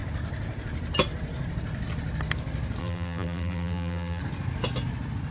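Eating at a plate: a few sharp clicks and clinks, the loudest about a second in and two close together near the end, over a steady low background rumble.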